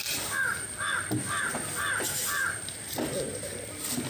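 A bird calling five times in quick succession, about two calls a second, beginning about half a second in. A few short knocks and rustles sound alongside.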